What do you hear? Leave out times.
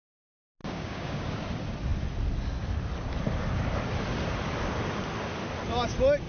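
Surf breaking on a beach.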